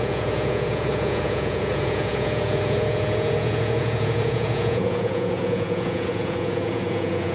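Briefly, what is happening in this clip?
Band sawmill running, its blade sawing lengthwise through a large trembesi (rain tree) log: a loud, steady whine over machine noise.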